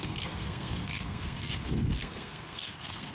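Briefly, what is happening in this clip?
Nut driver tightening the nut on a ground-rod clamp, with short, irregular metallic clicks and scrapes as the hands work.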